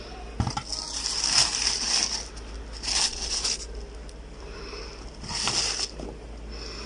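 Tissue paper in a cardboard shoebox rustling and crinkling as it is pulled aside by hand, in three bouts, the first starting with a light knock.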